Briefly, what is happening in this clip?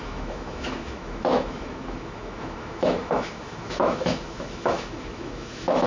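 High-heeled pumps clicking on a wooden floor in slow, uneven steps.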